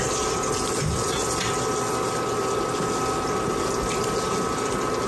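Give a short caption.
Water bubbling at a boil in a pot while leafy greens are stirred with tongs.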